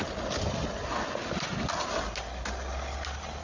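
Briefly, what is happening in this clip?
Skateboard wheels rolling on smooth concrete, with a series of sharp clacks as the board pops and lands.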